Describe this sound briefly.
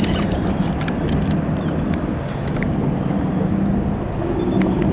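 A boat's electric trolling motor running with a steady hum under a fish fight, with scattered short clicks and knocks.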